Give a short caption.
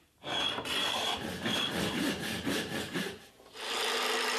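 Hand tools cutting oak.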